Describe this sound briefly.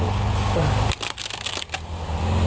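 Pickup truck engine running and revving, its pitch swelling up and down again and again, as it pulls the boat hull on a rope.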